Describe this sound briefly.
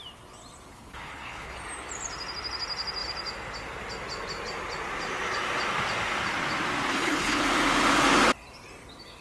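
Several songbirds chirping and trilling.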